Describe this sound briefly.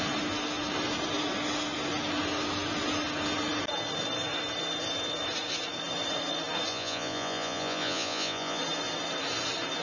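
ABW VGS 70 high-pressure washer running, its water jet hissing steadily onto pebble paving.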